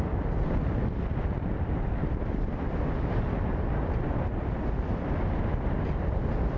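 Steady wind rumble on the microphone over the rush of water past a sailing yacht's hull in a choppy sea.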